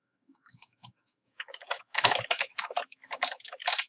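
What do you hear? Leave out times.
Keystrokes on a computer keyboard.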